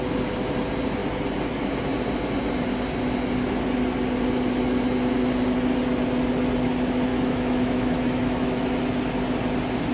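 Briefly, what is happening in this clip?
Three-phase motor driven by a 22 kW variable frequency drive, running with a steady loud hum and a thin high whine.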